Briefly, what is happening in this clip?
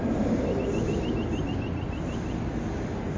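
Gold Coast G:link light-rail tram (Bombardier Flexity 2) running slowly through a curve, with a steady rumble and motor hum.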